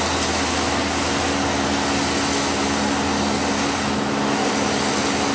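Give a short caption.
Diesel trucks and machinery of a tree-removal crew running steadily in a constant drone.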